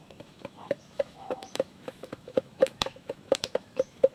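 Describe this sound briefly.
Wooden pestle pounding in a hollow bamboo-tube mortar, crushing shallots, garlic and spices.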